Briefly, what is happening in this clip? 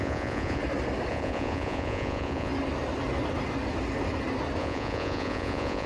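A train rolling by on the rails.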